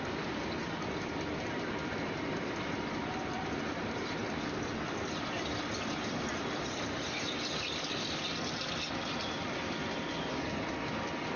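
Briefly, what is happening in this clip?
HZ500 CNC drilling machine drilling into a metal workpiece: a steady, even mechanical noise from the spindle and the cut.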